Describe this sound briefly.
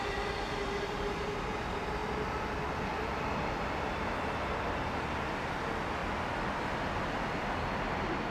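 JR E233-1000 series electric train pulling away, its Mitsubishi IGBT-VVVF inverter whine rising in pitch as it accelerates.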